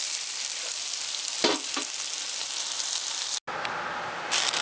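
Chopped green bell pepper, celery and green onion sizzling as they sauté in a skillet, a steady hiss. It cuts off suddenly about three and a half seconds in.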